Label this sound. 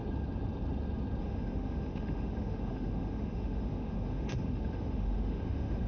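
car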